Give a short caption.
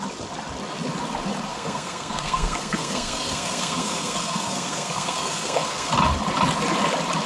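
A pan of squid sauté with tomatoes and peppers simmering and bubbling steadily.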